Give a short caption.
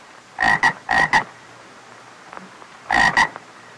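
Frog croaking.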